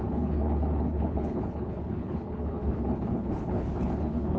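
Tram running at speed, heard from inside the passenger car: a loud, steady rumble of wheels on the rails with motor hum, and a few light clicks and rattles about three and a half seconds in.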